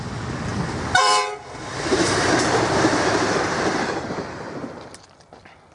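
V/Line Sprinter diesel railcar passing close at speed: a brief horn toot about a second in, then the loud rush of engine and wheels going by, fading away in the last second or so.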